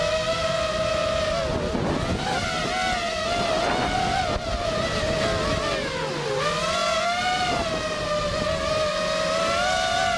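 FPV racing quadcopter's brushless motors whining, heard from the drone's onboard camera, the pitch rising and falling with the throttle and dipping sharply about one and a half and six and a half seconds in.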